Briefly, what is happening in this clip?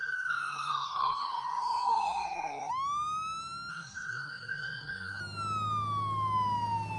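Fire engine responding code 3.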